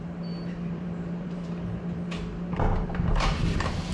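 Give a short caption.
A steady low hum with several sharp knocks and thumps over it.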